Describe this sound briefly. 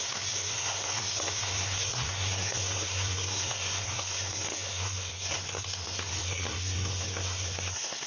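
Rain pattering on an OEX Bush Pro tarp overhead, with many small drops ticking on the sheet.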